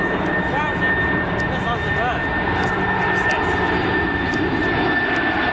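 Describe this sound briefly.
Boeing 747 freighter's four jet engines on landing approach: a loud, steady roar with a high whine that slowly falls in pitch as the jet comes overhead.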